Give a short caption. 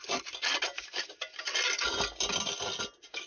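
Metal parts of a rusty pressed-steel Tonka toy bulldozer clinking, knocking and scraping as they are handled and pried apart by hand during disassembly. It is a long run of irregular clicks and knocks.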